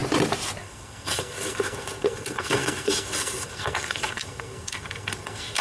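Light clicks and knocks of small bolts being handled and pressed into a piece of cardboard. Near the end a cordless impact driver starts hammering loudly on a camshaft bearing cradle bolt.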